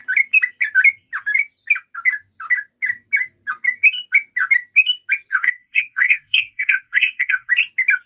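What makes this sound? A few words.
bulbul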